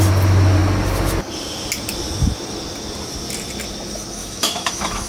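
A steady humming drone that cuts off abruptly about one and a half seconds in, followed by scattered light clinks and knocks of dishes and utensils.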